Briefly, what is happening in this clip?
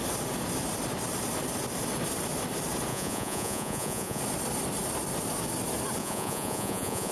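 Hot-air balloon's propane burner firing in one long, steady, loud roar. It is heating the air in the envelope.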